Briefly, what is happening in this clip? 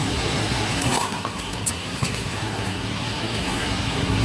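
Tennis serves on an outdoor hard court.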